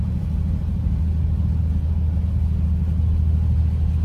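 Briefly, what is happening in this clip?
Steady low drone of a vehicle's engine and running noise heard inside the cabin while it drives through floodwater.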